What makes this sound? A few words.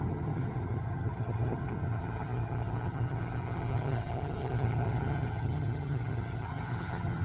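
diesel engine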